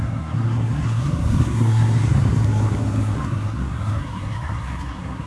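A steady low rumble that grows louder about one and a half seconds in and eases off toward the end.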